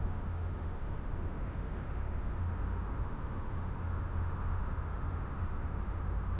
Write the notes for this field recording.
walk along almost empty streets with new building - future castle - growing on the left side, crossing the bridge, earrings and microphone wires have their own ways, Sonopoetic paths Berlin